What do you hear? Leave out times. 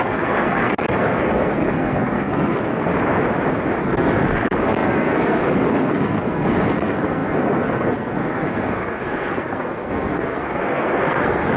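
Wind rushing over a helmet camera's microphone while skiing downhill, mixed with the hiss and scrape of skis on groomed snow, swelling and easing with the turns.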